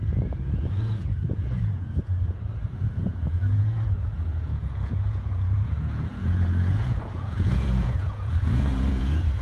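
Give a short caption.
Yamaha YXZ1000R's three-cylinder engine revving up and down at low speed as the UTV crawls over boulders in its low gear.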